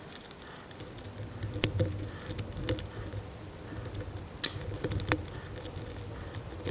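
Metal pieces of a Huzzle Cast Padlock puzzle clicking and scraping lightly against each other as they are turned in the hands, played at four times speed. Faint, irregular quick clicks.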